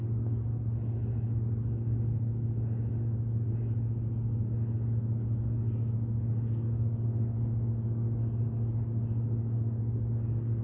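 Steady low hum at a fixed pitch, unchanging throughout.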